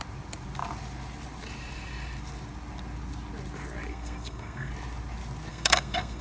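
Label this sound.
dissecting instruments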